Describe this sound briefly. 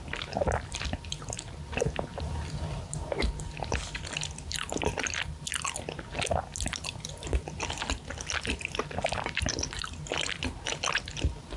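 Close-miked mouth sounds of a person eating soft flat rice noodles in thick sauce: constant wet, smacking chews and clicks.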